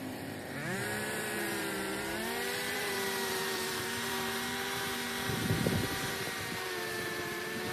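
Petrol string trimmer engine revving up about half a second in, held at high speed while the line cuts grass along the edge of a concrete sidewalk, then easing off near the end. A rougher burst of noise comes about five and a half seconds in.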